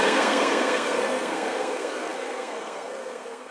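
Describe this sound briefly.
1960s Hoover Convertible 70 upright vacuum cleaner switched on with a sharp click. Its motor rises to a loud rushing whir.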